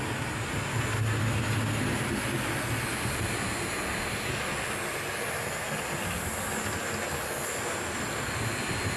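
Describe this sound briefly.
Hornby OO-scale Flying Scotsman model locomotive running on its track.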